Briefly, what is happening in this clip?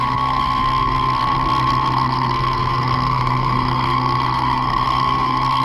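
Peugeot Jetforce Compressor scooter's supercharged 125 cc four-stroke single running loud at high, nearly constant revs while cruising at speed. Its note shifts slightly in pitch a few times but never drops off.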